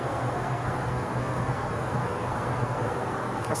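Steady background room noise: a constant low hum under an even hiss, with no distinct events.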